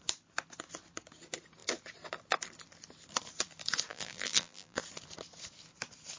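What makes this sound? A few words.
shrink-wrap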